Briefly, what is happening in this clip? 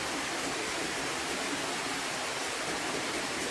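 Steady rush of running water, as from a forest stream over rocks.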